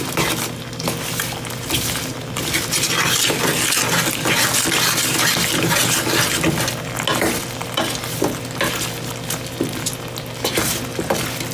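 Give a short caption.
A wooden spatula stirring chunks of squash and other vegetables in coconut milk in a stainless-steel pot, with scrapes and light knocks against the pot.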